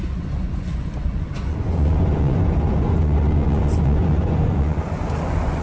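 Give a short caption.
A car driving, heard from inside the cabin.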